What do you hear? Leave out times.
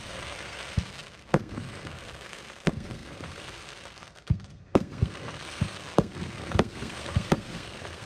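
Röder "Massive Escape" firework battery firing shot after shot.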